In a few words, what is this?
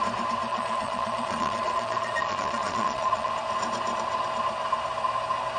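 milling machine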